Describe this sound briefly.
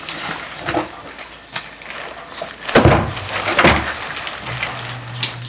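Vinyl raincoat rustling and crinkling as the wearer moves close by.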